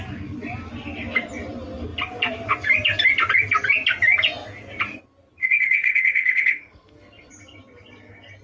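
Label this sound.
bulbul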